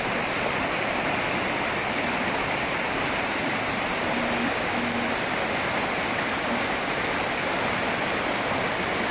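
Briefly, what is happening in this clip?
Bigar waterfall and its stream rushing and splashing over rocks in a steady, even roar of water.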